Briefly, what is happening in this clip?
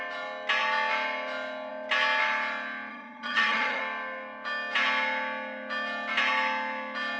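Full peal of four church bells cast in Gescher, hung still in an open campanile and struck by hammers rather than swung.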